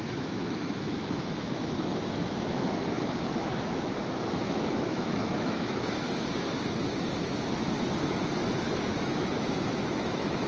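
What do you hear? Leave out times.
Ocean surf breaking and washing up on a sandy beach.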